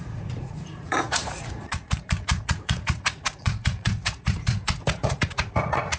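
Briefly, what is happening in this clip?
A few knocks and clatters as chopped onions and green chillies go into a stone mortar.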